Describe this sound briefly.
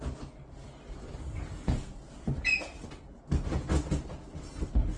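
A large cardboard guitar shipping box being opened by hand: scattered knocks and clicks of the flaps.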